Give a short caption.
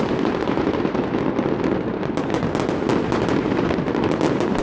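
Fireworks display going off in a continuous barrage: rapid, irregular bangs and crackles one after another over a steady haze of noise.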